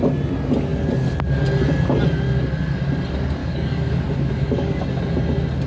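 Jeep engine running at low speed while crawling over a rocky trail, with a few sharp knocks and rattles as it goes over the stones. It gets louder about half a second in.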